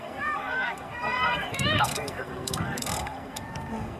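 Indistinct voices of players and spectators calling out across a soccer field in short, high-pitched shouts, with a few brief clicks in the second half.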